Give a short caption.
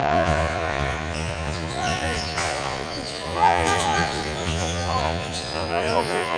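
Basketball game ambience in a gym: a basketball bouncing on the hardwood court, mixed with shouting voices of players and spectators, echoing in the large hall.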